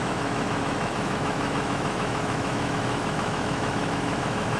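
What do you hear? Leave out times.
Tractor engine running steadily at a low, even speed, with a steady low hum.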